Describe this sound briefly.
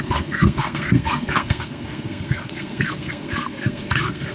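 Hands kneading soft bread dough on a countertop, heard as many faint short crackles and taps.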